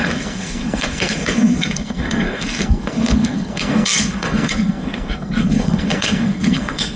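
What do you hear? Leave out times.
Metal hoof tools scraping and picking at the underside of a horse's hoof.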